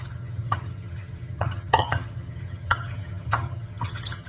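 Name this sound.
spoon and pan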